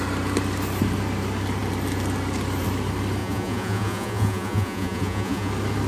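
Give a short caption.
Fiat 750 four-wheel-drive tractor's diesel engine running steadily under heavy load, hauling a trailer of about 7 tonnes of cassava slowly up a steeply tilted dirt track.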